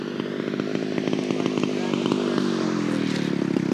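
Engine of a giant-scale 110-inch RC Spitfire running as the model comes in low on its landing approach. It grows steadily louder, and its pitch drops near the end.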